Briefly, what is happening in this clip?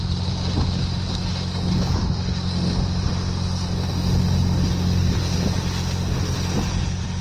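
Oxy-fuel cutting torch hissing steadily as it cuts through steel plate, with a steady low hum underneath.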